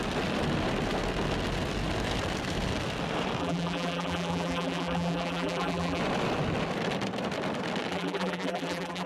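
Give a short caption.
Heavy rain hitting a car's windshield and body, heard from inside the cabin as a steady hiss.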